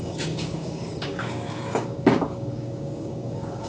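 A few light knocks of a high-heeled sandal against a terrazzo floor as a foot slips out of it, the loudest about two and a half seconds in, over a faint steady hum.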